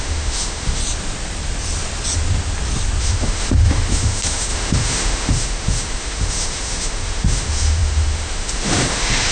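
Marker pen drawing on a whiteboard: faint short strokes and light taps of the felt tip, with a soft thump about four seconds in.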